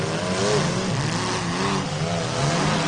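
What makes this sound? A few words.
car engine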